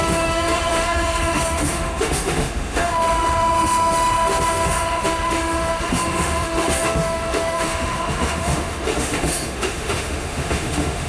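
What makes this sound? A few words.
freight train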